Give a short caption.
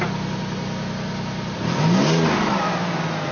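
Rolls-Royce Phantom's 6.75-litre naturally aspirated V12.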